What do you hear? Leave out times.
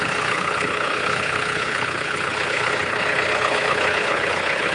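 New Holland T6020 tractor's diesel engine idling steadily.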